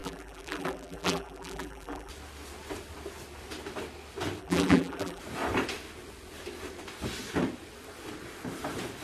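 Scattered light knocks and thumps, about half a dozen spread irregularly, from a toddler moving about and handling toys and a plastic toy kitchen; the loudest comes about four and a half seconds in.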